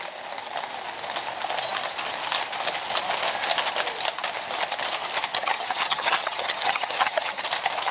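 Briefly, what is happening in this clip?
Hooves of a column of cavalry horses walking on brick paving: a dense, continuous clatter of many overlapping clip-clops.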